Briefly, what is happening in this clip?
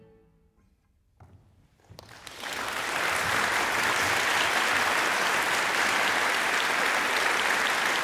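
The last chord of a classical guitar dies away.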